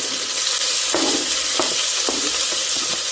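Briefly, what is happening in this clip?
Chopped onion dropping into hot oil in a preheated pressure cooker and sizzling.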